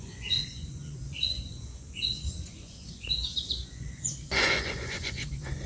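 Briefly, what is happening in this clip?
Birds chirping outdoors.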